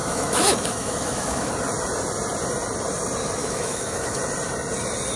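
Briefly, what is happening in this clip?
Steady road and engine noise inside a moving van.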